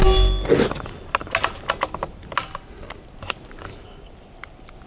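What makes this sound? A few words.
air rifle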